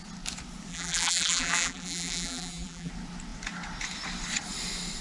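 Large paper plan sheets rustling and scraping briefly as they are handled, about a second in, then faint room tone with a low steady hum.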